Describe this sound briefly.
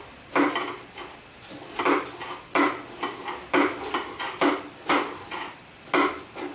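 Kitchen knives chopping green bell peppers.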